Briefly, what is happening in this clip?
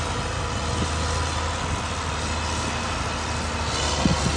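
New Holland TM190 tractor's six-cylinder turbo diesel running as it drives along under way. The engine note steps up and down with a high turbo whine rising and falling over it, and it grows louder in two steps as the tractor draws near.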